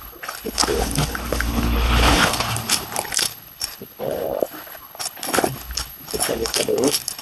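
Plastic courier packaging being crinkled and torn open by hand: irregular crackles and rustling, with the loudest crackle about three seconds in and another cluster near the end.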